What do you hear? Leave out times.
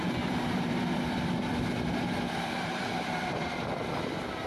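Fire engine siren wailing: a slow rise and a long slide down in pitch.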